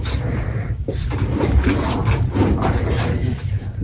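Light clicks and rubbing as a tape measure is worked against an evaporator coil and its sheet metal, over a steady low hum.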